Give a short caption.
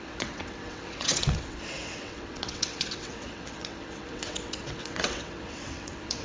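Scissors snipping and clicking as they cut through a toy's plastic and foil wrapping: a run of small, irregular clicks.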